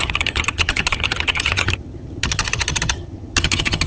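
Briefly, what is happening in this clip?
Typing on a Leaven K550 87-key budget mechanical keyboard.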